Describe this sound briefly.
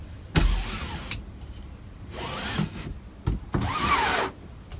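Caravan window roller blind and flyscreen being slid along their side tracks: about six short sliding swishes, each with a faint squeak.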